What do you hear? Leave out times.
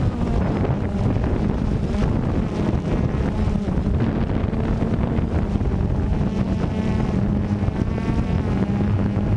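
DJI Phantom 2 quadcopter's electric motors and propellers whirring, heard from its own onboard camera, their pitch wavering up and down as it lifts off the grass and flies low. Wind buffets the microphone.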